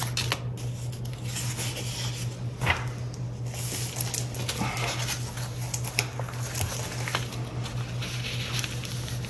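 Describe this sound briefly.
A paper airplane being folded by hand: the sheet rustles and crinkles as its folds are pressed and creased, with many short, sharp crackles scattered throughout. A steady low hum sits underneath.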